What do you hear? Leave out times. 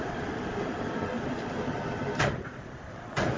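Sawmill machinery running with a steady rumble, with about five sharp metallic clanks spread through it.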